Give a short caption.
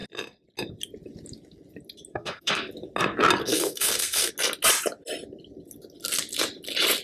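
Close-miked eating of sauced king crab legs: crab shell crackling and being picked apart, with wet chewing and mouth sounds.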